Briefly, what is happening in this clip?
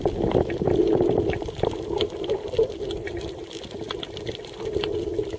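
Underwater sound picked up by a submerged camera while snorkeling: a steady bubbling, gurgling wash of water with scattered sharp crackling clicks.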